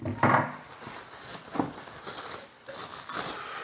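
Monitor packaging being handled as parts are lifted out: crinkling and rustling with a few light knocks.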